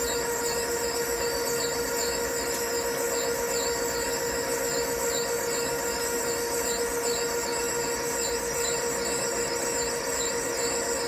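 CNC machine cutting metal: a loud, steady whine made of several steady pitches, with high tones that waver in a repeating pattern.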